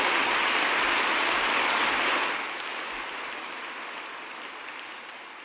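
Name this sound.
applause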